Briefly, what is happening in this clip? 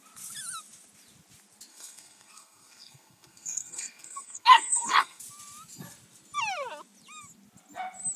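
Labradoodle puppies yipping, whining and giving short high-pitched barks as they play-fight, in scattered bursts with quiet gaps between.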